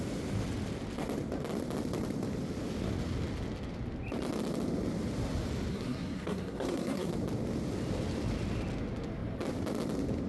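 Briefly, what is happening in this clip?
Aerial fireworks going off in close, rapid volleys. There is an irregular stream of sharp bangs and crackle over a constant rumble, with several louder reports among them.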